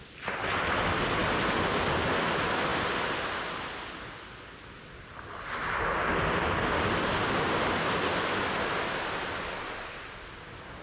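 Ocean waves breaking: one crashes in suddenly about half a second in and washes out, then a second wave swells and breaks about five and a half seconds in and fades away.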